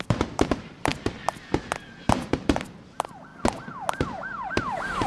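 Fireworks going off as a quick series of sharp bangs and cracks. About three seconds in, a police siren starts, a fast repeating falling wail of about three sweeps a second.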